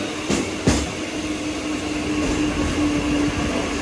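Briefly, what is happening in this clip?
Mumbai suburban electric local train running.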